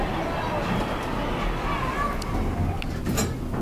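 Elevator doors sliding shut, with a few sharp clicks and knocks about three seconds in, over a steady murmur of background voices.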